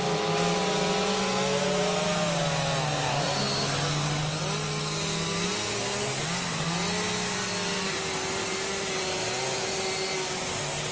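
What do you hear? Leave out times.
Several two-stroke chainsaws running at once, each revving up and down on its own as carvers cut into wooden blocks, so the engine pitches overlap and shift constantly.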